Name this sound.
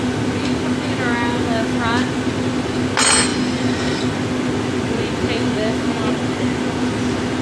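furnace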